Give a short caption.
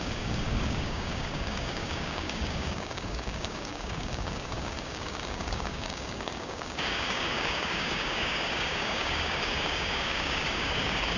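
Rainwater runoff rushing and splashing over rocks down a flooded trail, a steady hiss of flowing water.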